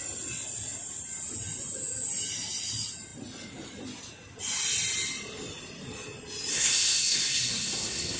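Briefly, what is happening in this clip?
Double-stack intermodal freight train rolling past: steady rumble and clatter of wheels on rail.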